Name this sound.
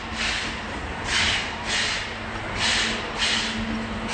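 steam locomotive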